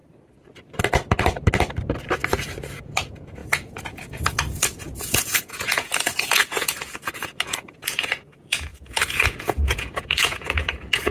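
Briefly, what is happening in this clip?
Lip balm packaging being unwrapped and opened.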